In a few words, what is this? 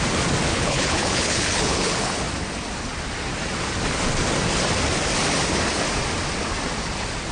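sea waves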